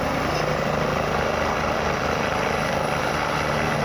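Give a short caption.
Helicopter rotor beating steadily and close, mixed with the steady noise of the car it is heard from.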